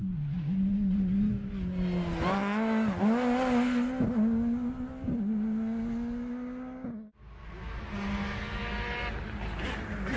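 A rally car's engine at high revs, its pitch climbing and then dropping sharply at each of several gear changes. About six and a half seconds in it cuts off suddenly, and the engine of an approaching rally car comes back in.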